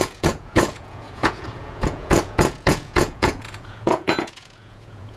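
About a dozen sharp hammer blows at an uneven pace, struck on a long metal tool set against an old corded drill's motor housing to knock the copper windings loose. The blows stop about four and a half seconds in.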